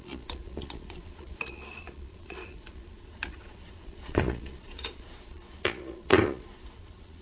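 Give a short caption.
Metal lathe parts and hand tools clinking and knocking against the cast-iron bed of a WEN 3421 wood lathe as they are handled during assembly: irregular clicks and clanks.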